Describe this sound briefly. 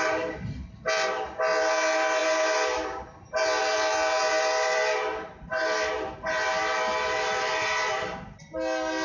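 Diesel freight locomotive's air horn, a Kansas City Southern de México unit, sounding a long series of steady blasts.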